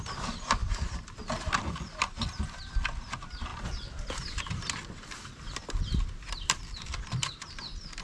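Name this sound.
rooster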